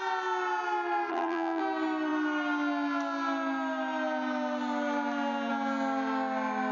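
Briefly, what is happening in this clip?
Federal Signal 3T22 three-tone omnidirectional siren sounding its steady alert chord.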